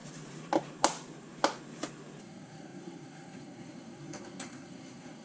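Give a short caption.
A few sharp plastic clicks and knocks from an egg-incubation tub and its lid being handled.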